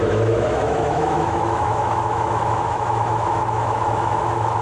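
JBar tractor-driven rotary mower running under PTO power, its blades spinning, with a steady low engine hum. A whine rises in pitch about a second in and then holds steady as the blades come up to speed.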